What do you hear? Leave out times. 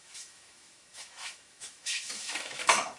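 Handling noises around the steel lever pipe of a barrel vise and action wrench setup: scattered rustles and knocks.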